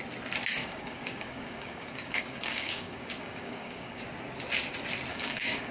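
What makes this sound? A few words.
lighter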